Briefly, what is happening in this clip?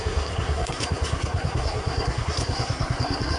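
Small motorcycle engine running at low speed, a steady rapid low putter.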